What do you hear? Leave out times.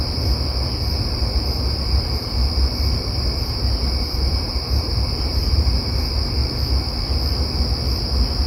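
Crickets chirping in a continuous night chorus: a steady high-pitched trill, with a low rumble underneath.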